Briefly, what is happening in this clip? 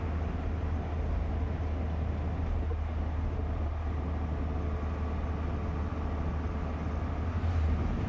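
Car cabin noise while driving at highway speed: a steady low rumble of engine and tyres on the road with a faint constant hum.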